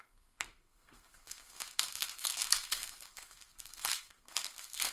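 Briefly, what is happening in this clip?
Trading-card pack wrapper crinkling and tearing as a pack is opened, with cards handled.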